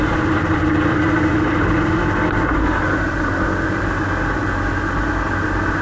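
A 1996 Arctic Cat Bearcat 340 snowmobile's two-stroke engine idling with a steady hum, easing down from a louder run at the start. A single click comes about two and a half seconds in.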